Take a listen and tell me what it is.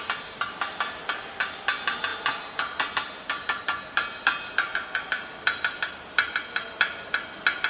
trommeln auf töpfen
Some drumming on pots.